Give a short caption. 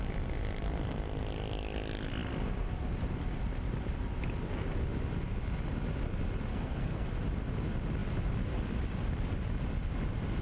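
Honda ADV 160 scooter riding under way, its single-cylinder engine partly buried under a steady rush of wind on the microphone.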